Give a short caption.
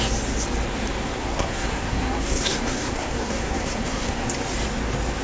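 Photobook pages being turned and handled by hand.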